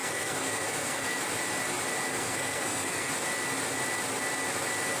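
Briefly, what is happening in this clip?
CNC laser engraving machine running as its head sweeps back and forth engraving a wooden sheet: a steady airy whir with a faint steady high tone.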